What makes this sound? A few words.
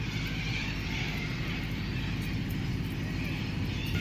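engine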